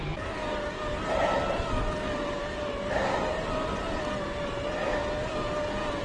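Specialized Turbo Creo e-road bike's mid-drive motor whining steadily under heavy load on a very steep climb, its pitch wavering slightly, over a low rumble. Two short rushes of noise come about one and a half and three and a half seconds in.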